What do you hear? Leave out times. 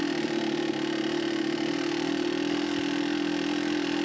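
Kawasaki KDX200's two-stroke single-cylinder engine running on the move at fairly steady revs, its pitch wavering with the throttle.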